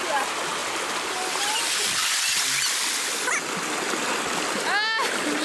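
A shallow, rocky creek rushing over boulders in a steady hiss. About four and a half seconds in, a person gives one short, high-pitched call.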